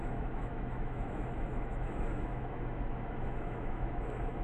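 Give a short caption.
Steady low hum and hiss of background noise, with intermittent faint scratching of a graphite pencil drawing lines on sketch paper.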